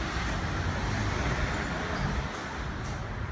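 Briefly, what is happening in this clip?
Steady road traffic noise, a low rumble under a broad hiss.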